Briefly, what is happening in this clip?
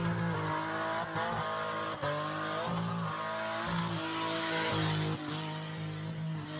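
Car drifting in its own tyre smoke: the engine revs hard in repeated rising pulls while the tyres squeal.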